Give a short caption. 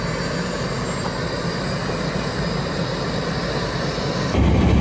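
Airbus AS350 helicopter's turbine engine starting up: a steady whine that rises slowly in pitch as the rotor begins to turn.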